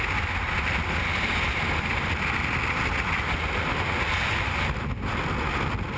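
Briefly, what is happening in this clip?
Loud, steady rush of freefall wind buffeting a helmet-mounted camera's microphone as skydivers fall belly-to-earth after exiting the aircraft.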